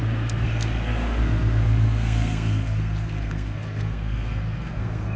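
An engine idling with a steady low hum, slightly louder about one and a half seconds in. A few faint, light clicks come from handling a welding stinger.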